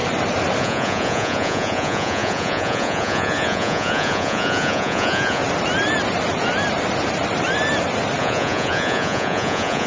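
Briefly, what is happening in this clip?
Baby macaque giving short, arched coo calls, several in quick succession in each of four runs, over a steady rushing noise.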